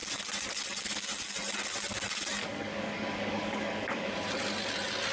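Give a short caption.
Arc welding crackling and sputtering as a hole in a cast-iron vise body is filled with weld.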